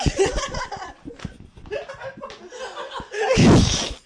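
People laughing and chuckling, with one much louder burst about three and a half seconds in that reaches the top of the recording level.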